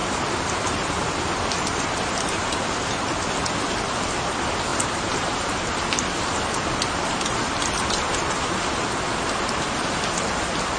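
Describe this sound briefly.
Steady rain: a continuous hiss with scattered sharp taps of individual drops.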